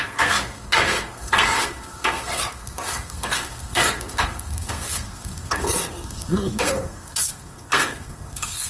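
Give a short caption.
Metal spatulas scraping and chopping shredded hash browns on a Blackstone flat-top steel griddle.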